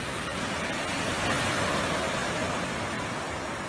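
Surf breaking and washing up a gravel beach, a steady rush of noise that swells about halfway through and then eases.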